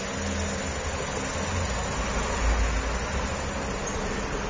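Steady high-pitched background drone over faint room noise, with a low rumble that swells briefly about halfway through.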